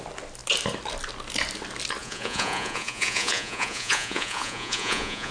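Two people chewing and biting into grilled cheeseburgers: a run of small mouth clicks and smacks, with a sharper one about half a second in.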